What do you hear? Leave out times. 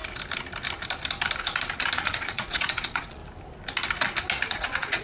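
A thick stack of paper forms being leafed through by hand: sheets rustling and flapping in uneven bursts of quick crackles and clicks.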